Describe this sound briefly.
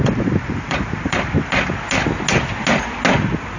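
Claw hammer tapping in the pins of a small nameplate on a timber gate board.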